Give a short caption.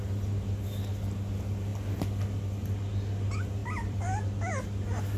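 Two-week-old Rhodesian Ridgeback puppies whimpering.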